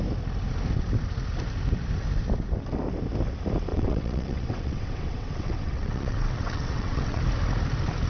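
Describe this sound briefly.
On-board sound of a motorcycle rolling along at low speed: engine running under a steady low rumble of wind buffeting the bike-mounted microphone.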